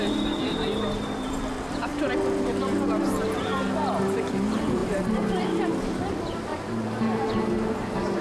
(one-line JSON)
{"title": "Śródmieście, Gdańsk, Poland, at the fountain", "date": "2014-08-13 18:40:00", "latitude": "54.35", "longitude": "18.65", "altitude": "10", "timezone": "Europe/Warsaw"}